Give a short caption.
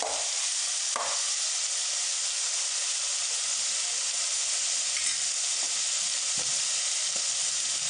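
Chicken pieces sizzling in a hot stainless steel pot, a steady high hiss.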